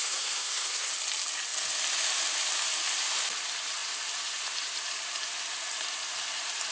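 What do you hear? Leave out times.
Onion, garlic and tomato paste sizzling in hot oil in a pot.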